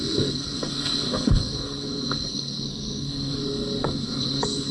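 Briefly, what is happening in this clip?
Crickets trilling steadily at a high pitch.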